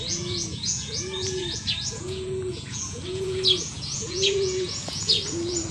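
Birds chirping: many quick, high, downward-sweeping chirps over a steady series of low, soft cooing notes repeating a little under twice a second.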